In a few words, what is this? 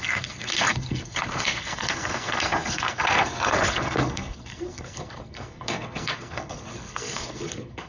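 plastic packaging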